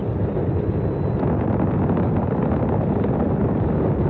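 Saturn V rocket's five first-stage F-1 engines climbing out after liftoff, heard as a steady, even rumble with no breaks.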